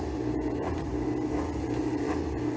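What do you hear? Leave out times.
A steady, loud engine drone running at a constant speed.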